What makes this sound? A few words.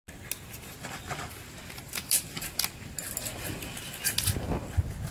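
fish scaling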